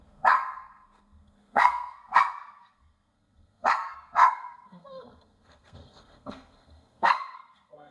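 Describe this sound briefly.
Small Papillon-Chihuahua mix dog barking: about a dozen sharp, separate barks, some in quick pairs.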